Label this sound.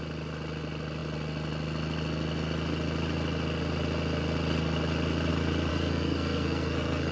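engine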